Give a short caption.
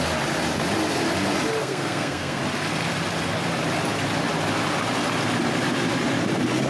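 Nissan Patrol Y60 4x4 engine revving under load as it climbs a muddy, rutted track.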